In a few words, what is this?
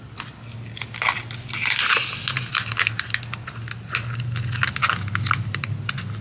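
plastic bag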